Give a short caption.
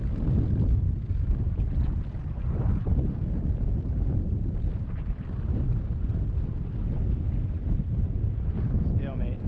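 Twin Suzuki outboard motors running steadily under way, a constant low rumble, with wind buffeting the microphone and water rushing past the stern.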